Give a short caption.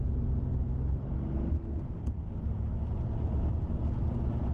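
2014 Ram's Cummins 6.7 L inline-six turbo diesel under full throttle, heard from inside the cab, with its emissions equipment intact, as the automatic transmission upshifts through the gears.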